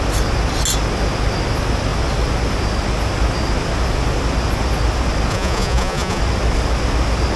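Steady rushing of a nearby river, with one sharp clink about half a second in.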